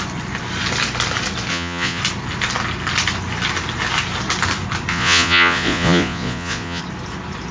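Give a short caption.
Plastic candy wrapper crinkling and rustling in quick irregular bursts as the bag of sour gummy candies is opened and handled.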